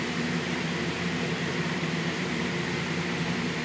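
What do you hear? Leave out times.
Steady machine hum, with several unchanging low tones and a faint high whine.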